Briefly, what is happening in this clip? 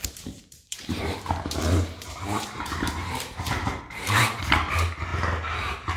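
An English bulldog making low grunting noises and snuffling breaths in repeated bursts, with scattered sharp clicks of its claws on the tile floor.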